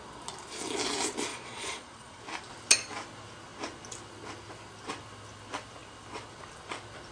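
A person chewing a mouthful of crunchy Fruity Pebbles rice cereal in milk. There is a louder crunch in the first couple of seconds, then faint, even crunches about two a second.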